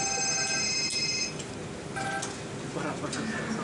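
Windows alert chime from the presenter's laptop, sounding as Visual Studio's 'text was not found' message box pops up after a failed search, lasting about a second and a half in a room with a little echo. A second, shorter tone follows about two seconds in.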